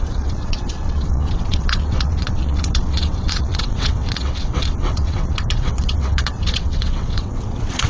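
European hedgehogs crunching dry food pellets at a feeding dish: a quick, irregular run of sharp crunches and clicks over a steady low background hum.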